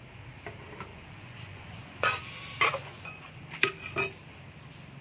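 Metal cooking utensils clinking against a wok and a mixing bowl: a couple of light taps, then four sharper clinks, each with a short metallic ring, spread over about two seconds.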